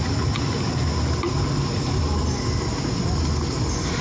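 Insects droning steadily in two high, even tones, with two short clicks about half a second and one and a half seconds in.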